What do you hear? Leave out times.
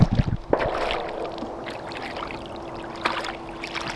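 Small hooked crappie being reeled to the boat, splashing at the surface.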